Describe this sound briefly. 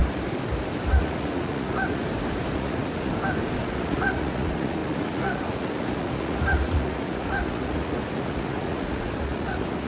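Steady rush of the river running fast below a dam.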